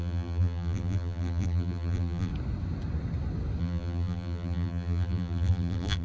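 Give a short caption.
Airbus A380 cabin noise on final approach: a steady, loud low rumble of engines and airflow.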